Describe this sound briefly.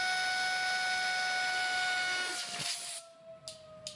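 A golf ball spun by a compressed-air blow gun inside a towel, giving a loud, steady high-pitched whistling whine over a hiss of air.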